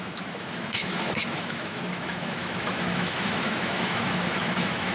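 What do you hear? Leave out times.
Spoons and forks clinking against plates as people eat.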